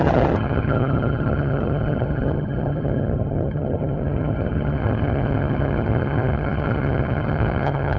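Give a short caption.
Kawasaki Ninja 650R parallel-twin running at road speed, with loud, steady wind noise over the microphone.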